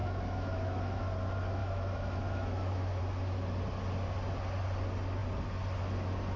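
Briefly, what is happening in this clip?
Aircraft engines running, heard from inside the cabin: a steady low drone.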